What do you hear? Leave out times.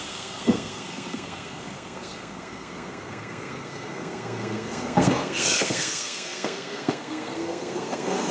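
New York City subway train pulling out of the station.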